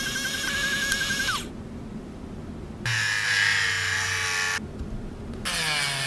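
A small hand-held electric tool motor, a mini rotary tool, whirring in several short bursts of one to two seconds each, some falling in pitch as the motor spins down.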